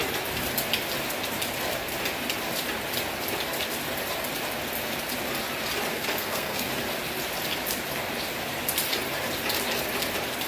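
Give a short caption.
Heavy rain falling steadily: a dense, even hiss with many individual drops ticking sharply on a hard surface.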